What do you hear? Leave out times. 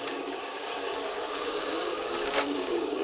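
Gram-flour pakoras deep-frying in hot oil: a steady sizzle full of small crackles.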